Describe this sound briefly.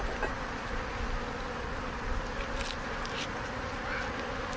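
Honey bees buzzing steadily over an open hive full of bees, with a few faint clicks scattered through.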